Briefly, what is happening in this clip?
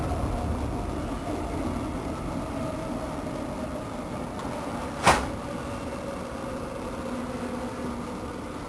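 Train running, heard from inside the carriage: a steady low rumble of wheels on rails.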